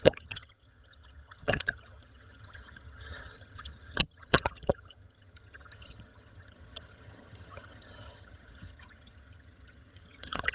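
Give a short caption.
Choppy ocean water sloshing and gurgling around a camera at the waterline.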